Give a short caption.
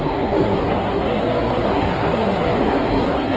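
Steady rushing noise of a model paraglider in flight, picked up by a camera carried on board.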